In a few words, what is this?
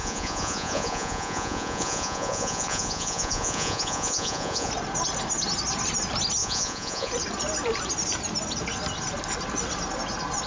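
birds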